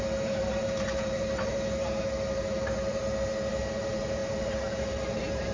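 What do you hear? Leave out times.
Large mobile crane's diesel engine running steadily, a low drone with a constant hum, as it lifts a counterweight slab.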